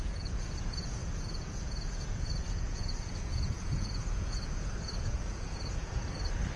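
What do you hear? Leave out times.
Freight train's cars rolling around a curve with a steady low rumble.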